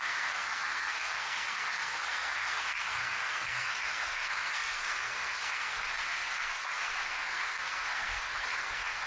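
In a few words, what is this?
applause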